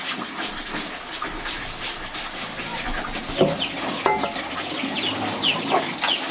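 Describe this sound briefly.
Chickens clucking.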